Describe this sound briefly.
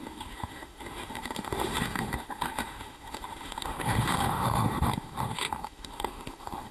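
Underwater knocks and scrapes as a speargun shaft grinds against rock while a speared grouper is worked out of its hole, heard through the camera's housing.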